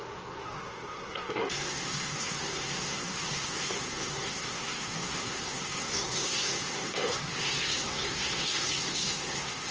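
Kitchen faucet running into a sink as dishes are rinsed under it, the water coming on about two seconds in. Two sharp knocks, the later one near the end, stand out over the steady hiss.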